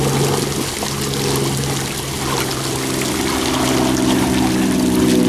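Fountain jets spraying and splashing steadily into a shallow pool, with a steady low hum underneath.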